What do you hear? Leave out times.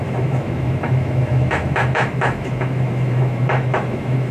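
Chalk tapping and scraping on a blackboard as words are written: faint short clicks in loose clusters, over a low steady hum.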